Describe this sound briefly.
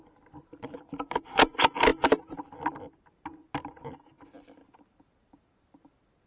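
Close-up handling noise from a scoped .17 HMR rifle being swung to a new target: a quick run of clicks, knocks and rustles picked up by a camera mounted on the scope.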